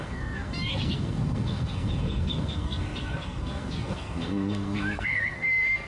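Small birds chirping outdoors over a low steady rumble; near the end a clear whistle, held and stepping slightly in pitch, is the loudest sound.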